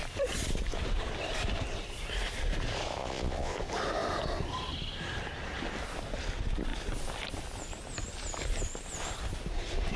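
Rustling, footsteps on forest-floor leaf litter and scattered light knocks as a tarp's corners are staked out by hand. A bird gives a thin, high, wavering call near the end.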